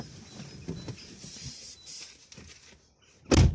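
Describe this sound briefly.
Handling noise from a car dashcam being positioned inside the car: a run of small knocks, clicks and rubbing.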